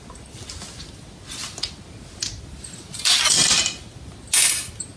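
A long tailor's ruler picked up and laid across cloth on a hard floor: faint rustles of cloth, then a sliding scrape and clatter about three seconds in, and a sharper knock about a second later.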